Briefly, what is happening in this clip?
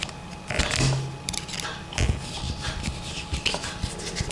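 Irregular light clicks and scrapes of a small screwdriver turning a terminal screw on a plastic alarm door contact, fastening a wire under it, with the handling of the contact and wire.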